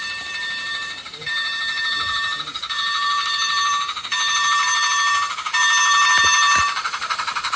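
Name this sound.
model train whistle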